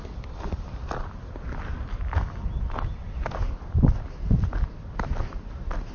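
Footsteps walking at a steady pace of about two steps a second on a dirt path strewn with pine needles and grit. Two heavier low thumps come about four seconds in.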